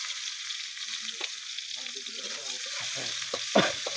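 Sliced onions sizzling in hot oil in an aluminium kadhai. A steel spatula scrapes and knocks against the pan a few times in the last second or so, the loudest knock just before the end.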